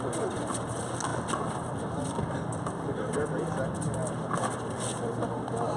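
Indistinct voices of people talking at a distance over steady outdoor background noise, with a few scattered sharp taps; the sharpest comes a little under one and a half seconds in.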